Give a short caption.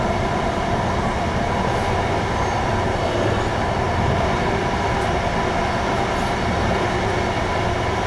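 Pesa 218Mc diesel train running at speed, heard from inside the passenger cabin: a steady, even rumble of running noise with no breaks or distinct clicks.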